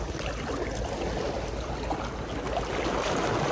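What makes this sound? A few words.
sea waves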